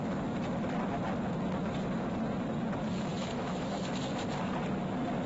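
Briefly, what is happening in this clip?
Steady, loud roar inside the passenger cabin of a Boeing 777-300ER, the engines and rushing air of the jet heard together as one continuous drone, loud enough to overload the recording.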